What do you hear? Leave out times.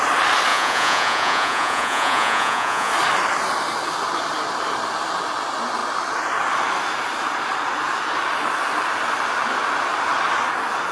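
Gas torch flame burning with a steady hiss while it heats lead body solder on a steel door bottom to soften it for paddling.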